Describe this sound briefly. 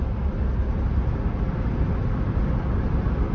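Steady low road and engine rumble heard inside a moving car's cabin as it drives through a road tunnel.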